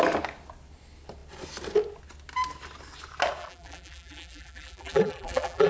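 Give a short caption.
Plastic clicks and knocks from a BMW E38 750iL's air filter housing being unclipped and opened by hand, and its paper air filter element being lifted out. Scattered single knocks.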